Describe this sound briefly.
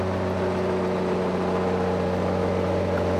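Heavy diesel engine of earthmoving machinery running steadily under load.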